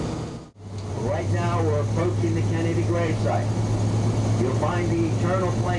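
Tour vehicle's engine running with a steady low hum under a man's narrating voice; the sound drops out for a moment about half a second in, and the hum is stronger after it.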